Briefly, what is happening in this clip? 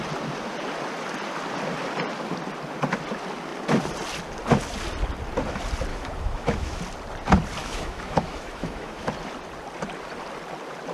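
River current rushing and rippling around a moving canoe, with occasional sharp knocks.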